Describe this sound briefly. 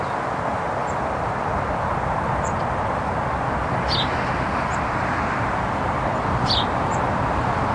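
Small songbirds calling with short, high chirps, a few at a time and scattered through, over a steady rushing background noise.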